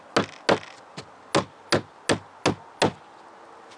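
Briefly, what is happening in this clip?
Claw hammer driving nails into an OSB sheet. There are two light taps.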